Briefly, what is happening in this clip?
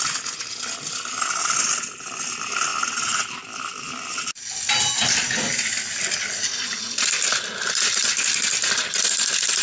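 Small electric motors and plastic gearboxes of battery-powered toy train engines whirring and rattling as two engines push nose to nose against each other on plastic track.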